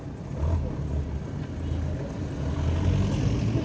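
Jeep engine running with a low rumble, heard from inside the jeep as it drives off slowly, growing slightly louder.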